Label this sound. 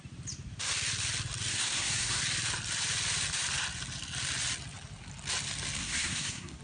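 plastic bag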